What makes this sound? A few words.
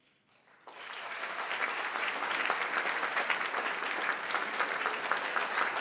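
audience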